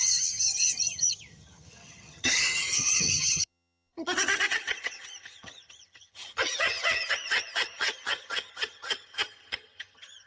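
High-pitched laughter: wavering squeals at first, then after a short gap a long run of quick repeated 'ha' sounds that speed up toward the end.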